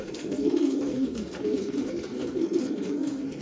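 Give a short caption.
Many racing pigeons cooing at once: a dense, continuous chorus of low, overlapping coos with no gaps.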